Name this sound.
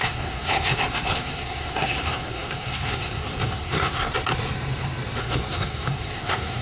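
pencil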